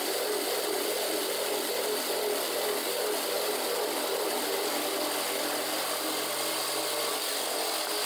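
Makita reciprocating saw cutting through a thick wooden slab, its blade stroking with a fast, even pulse. It cuts off sharply near the end as the cut is finished.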